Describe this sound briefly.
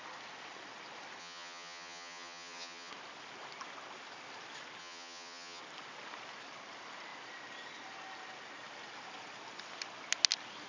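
Steady running river water, broken by a few short sharp splashes as carp break the surface to take floating bread.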